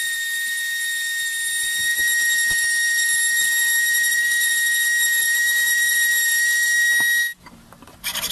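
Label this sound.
rotary tool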